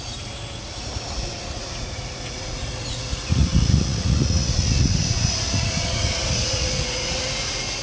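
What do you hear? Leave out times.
Electric radio-controlled Carl Goldberg Husky 400 park flyer in flight: a steady motor-and-propeller whine whose pitch drifts slightly up and down as the plane moves. Three spells of low rumble come and go.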